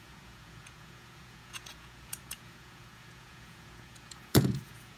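A few faint clicks as a freshly reassembled Giantmouse GM3 liner-lock pocketknife is handled and checked for blade play with its pivot screw just tightened, then a single louder knock about three-quarters of the way through.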